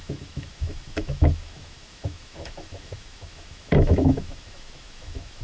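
Muffled underwater knocks, clicks and low rumbling heard through a submerged camera in a creek, inside a wire mesh minnow trap; the loudest cluster of knocks comes about four seconds in.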